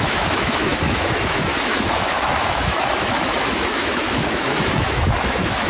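Running stream water, a steady rushing hiss, with wind buffeting the microphone in low rumbles, strongest about five seconds in.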